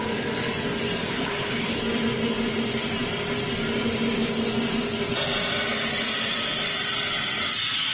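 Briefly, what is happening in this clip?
A vertical wood-cutting band saw running and cutting through an aluminium Honda K24 valve cover: a steady motor hum under the rasp of the blade. The blade runs too fast for metal.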